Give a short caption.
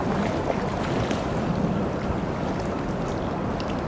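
Steady outdoor background noise: an even low rumble with a few faint ticks scattered through it.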